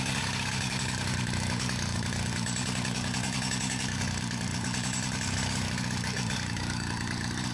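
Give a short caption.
Solo 611 Twin chainsaw engine idling steadily.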